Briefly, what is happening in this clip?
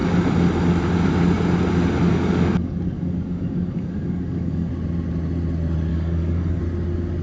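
Kubota DC-105X combine harvester running while cutting rice: a steady low diesel engine drone under dense mechanical noise.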